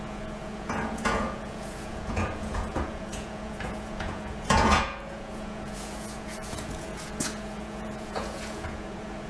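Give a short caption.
A welded steel axle truss clanking and scraping against the steel axle housing as it is set back in place for a fit check.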